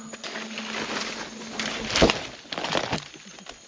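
Leaves and undergrowth rustling under footsteps as a person slips and falls on a jungle trail, with a loud thump about halfway through and a smaller one near the end.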